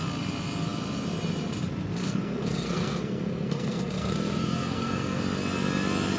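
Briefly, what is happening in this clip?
Yamaha RXZ's two-stroke single-cylinder motorcycle engine running under way, getting gradually louder as the bike rides on.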